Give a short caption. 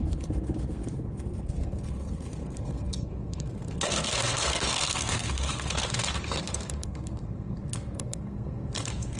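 A Babyliss Skeleton FX hair trimmer.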